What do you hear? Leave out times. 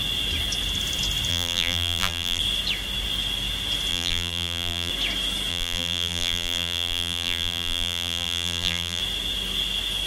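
Steady high-pitched insect drone, a cricket or cicada chorus.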